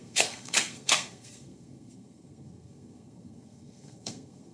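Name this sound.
adhesive tape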